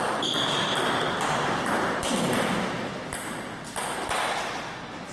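Table tennis doubles rally: the celluloid-type ball clicking off the bats and bouncing on the table in quick, uneven succession, with a reverberant echo. The rally stops about four seconds in.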